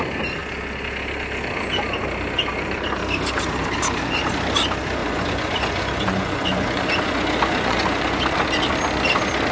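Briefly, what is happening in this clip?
Diesel engines of earthmoving machinery, a mini bulldozer and dump trucks, running steadily, with scattered clanks and knocks over the drone.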